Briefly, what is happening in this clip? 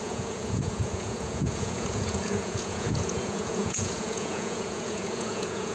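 Honeybees buzzing steadily around their wild comb in a bush, with scattered sharp snaps and rustles of twigs and leaves as branches are pushed aside.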